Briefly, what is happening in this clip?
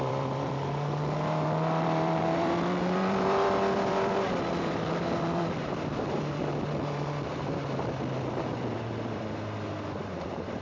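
Suzuki GSX-R 1000's inline-four engine heard on board at riding speed, with steady wind noise. Its revs climb several times as it accelerates out of bends and drop back between them.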